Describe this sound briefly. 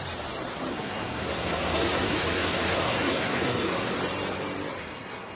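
Car driving on a paved road: a steady hiss of wind and tyre noise.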